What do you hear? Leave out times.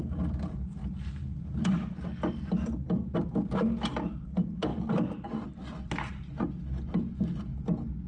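Irregular knocks, taps and scrapes of hand-tool work on rusted steel pins and the tailgate latch linkage of a dump body, some in quick runs, over a steady low hum.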